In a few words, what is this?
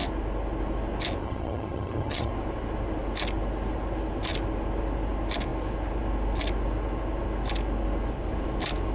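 clock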